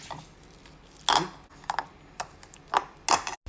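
Potato masher pressing a peeled banana in a plastic bowl: a run of irregular sharp knocks and clacks, the loudest about a second in. After a sudden break near the end, a steady low hum.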